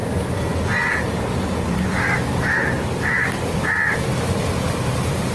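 Five short animal calls, coming roughly every half second to second between about a half and four seconds in.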